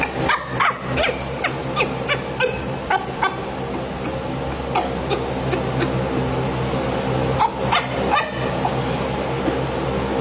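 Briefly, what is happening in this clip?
A chimpanzee's excited food grunts while eating.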